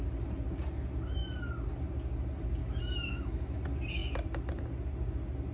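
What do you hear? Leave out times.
Minuet kitten mewing: several short, high-pitched mews spaced out over the stretch. A sharp knock.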